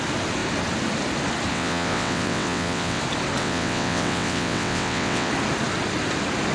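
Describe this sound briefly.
Steady, even rushing noise of wind outdoors by open water.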